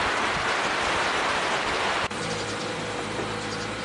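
Steady, even outdoor background hiss, cutting abruptly about two seconds in to a quieter background with a faint steady hum.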